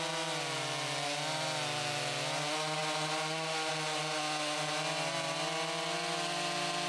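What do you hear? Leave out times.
Two professional two-stroke chainsaws, a Stihl MS 261 C-M and a Husqvarna 550 XP Mark II, cutting through a log at full throttle, the engine note wavering as the chains load up in the wood.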